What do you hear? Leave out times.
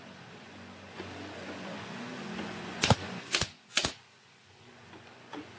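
Pneumatic nail gun firing nails into pine pallet boards: sharp snaps, mostly in quick groups of two or three, about two dozen in all, with pauses between the groups.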